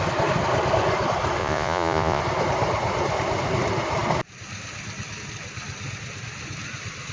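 Tubewell water rushing along an earthen irrigation channel, with a low engine throb underneath from the Petter engine driving the pump. Just before four and a half seconds in, the sound cuts off abruptly to a much quieter stretch of gently flowing water, and the low throb goes on faintly.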